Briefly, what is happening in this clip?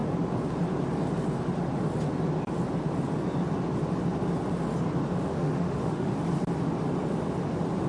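Airliner cabin noise in flight: a loud, steady drone of jet engines and rushing air, with a low hum beneath.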